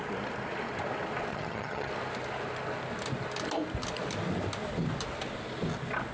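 Steady low hum of an idling boat motor over water noise, with a handful of short sharp clicks in the middle, the loudest about three and a half seconds in.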